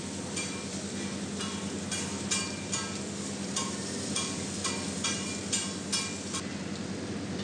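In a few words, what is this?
spatula on tawa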